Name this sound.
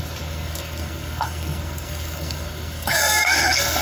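laughter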